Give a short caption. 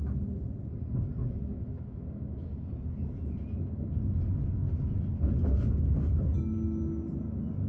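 Tram running along its rails, heard from on board: a steady low rumble of wheels on track with a faint motor hum.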